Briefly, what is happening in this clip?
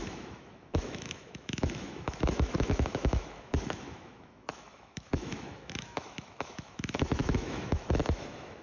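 Consumer aerial fireworks firing and bursting overhead.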